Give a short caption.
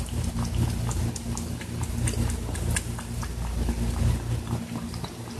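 A kitten eating from a plastic bowl: faint, irregular small clicks of chewing and biting, over a steady low hum.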